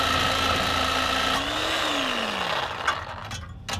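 Reciprocating saw (Sawzall) running against a pickup's exhaust pipe to cut it off, with a steady motor whine. About two seconds in, the pitch lifts briefly and then falls away as the saw is released and winds down.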